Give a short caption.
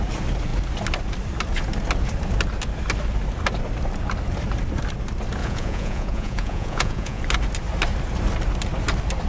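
Inside a 4x4 driving over a rough, rocky mountain dirt road: a steady low rumble of engine and tyres, with frequent sharp clicks and knocks from the rough surface and rattling in the cab.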